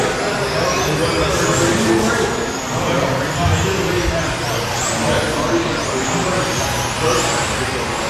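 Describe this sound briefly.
Electric RC touring cars with 21.5-turn brushless motors whining as they race, with many short rising whines one after another as the cars accelerate out of corners.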